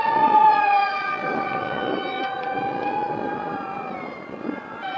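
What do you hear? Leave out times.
Several FPV racing wings' electric motors and propellers whining in a layered, siren-like drone as they race around the course. They swell when one passes close, and the pitch drops as it goes by.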